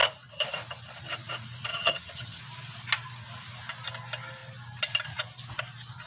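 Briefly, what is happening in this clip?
Hand tools clicking, clinking and scraping on metal engine parts as a radiator hose connection on a truck engine is worked on.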